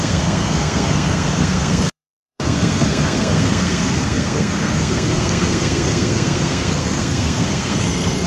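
Steady rushing outdoor background noise with a low rumble. It cuts out completely for about half a second, roughly two seconds in.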